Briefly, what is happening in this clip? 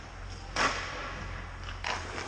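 Ice hockey play in a rink: hockey sticks and the puck clacking on the ice.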